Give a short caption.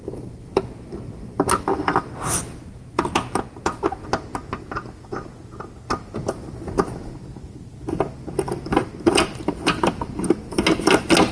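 Hand ratchet clicking as a socket on an extension turns bolts out.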